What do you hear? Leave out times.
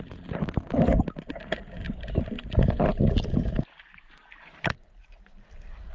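Muffled underwater bubbling and water movement picked up by a camera in a waterproof housing, coming in irregular swells and bursts as divers swim.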